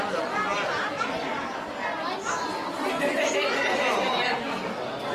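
Indistinct chatter of many people's voices overlapping at a steady level, a crowd of onlookers talking among themselves in an echoing hall.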